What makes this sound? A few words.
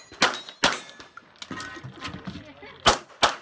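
pistol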